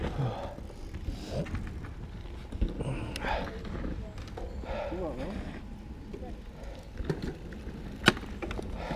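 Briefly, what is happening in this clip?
Mountain bike being ridden over a rough dirt track.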